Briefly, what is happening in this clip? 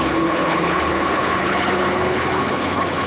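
A DB class 646 (Stadler GTW) diesel multiple unit running slowly past a station platform with its diesel engine going.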